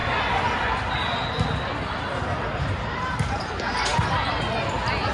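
Din of a busy indoor volleyball hall: players and spectators talking and calling across the courts, with scattered thumps of balls being hit and bouncing, and one sharp ball contact about three and a half seconds in.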